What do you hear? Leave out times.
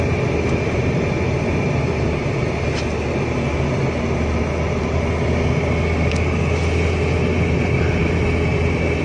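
Car driving at a steady speed, heard from inside the cabin: a steady low drone of engine and road noise.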